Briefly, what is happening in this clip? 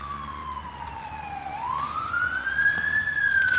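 A siren wailing in a slow rise and fall.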